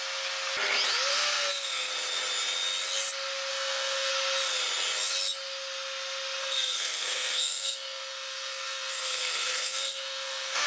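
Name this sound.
table saw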